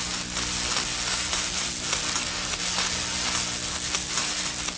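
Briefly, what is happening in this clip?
Steady crackling static with a low electrical hum underneath, unchanging throughout.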